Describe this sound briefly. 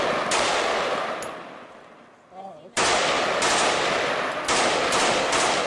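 Gunfire.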